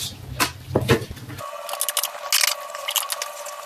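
Light metallic clicks and clinks from a bench vise being slowly tightened on a bolted 3D-printed mold. About one and a half seconds in, the background changes to a faint steady hum with scattered ticks.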